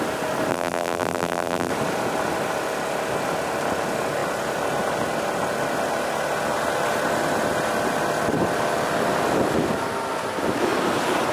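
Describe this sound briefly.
Yamaha Serow 250's air-cooled single-cylinder engine running steadily while riding, with wind rushing over the helmet-mounted camera's microphone.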